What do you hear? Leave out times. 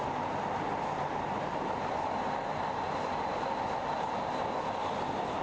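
Kyoto Municipal Subway 50-series train running, heard from inside the car: a steady rumble and rail noise.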